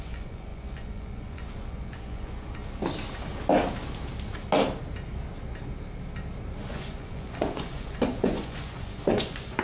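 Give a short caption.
Cutlery tapping and scraping on china plates as pie is cut, served and eaten.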